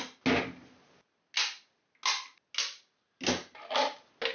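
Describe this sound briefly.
Magnetic 3D-printed plastic exhaust modules snapping together: a series of about eight sharp plastic clacks, irregularly spaced, some in quick pairs, as the embedded magnets pull the fan shrouds and duct pieces into place.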